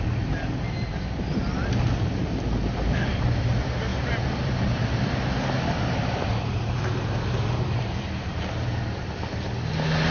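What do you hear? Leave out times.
Off-road Jeep engines running and pulling on a snowy trail climb, the sound changing abruptly several times.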